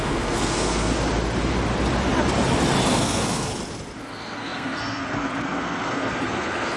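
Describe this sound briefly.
City road traffic: car engines and tyre noise as vehicles pass.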